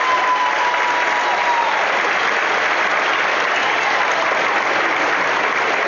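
Auditorium audience applauding steadily. One voice holds a long cheer over the clapping that trails off about one and a half seconds in.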